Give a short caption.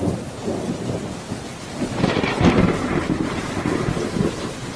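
Steady rain with rolls of thunder.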